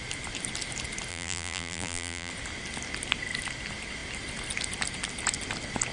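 Kitten eating boiled meat and egg from a ceramic bowl: a steady run of small wet smacks and chewing clicks, some sharper ones past the middle.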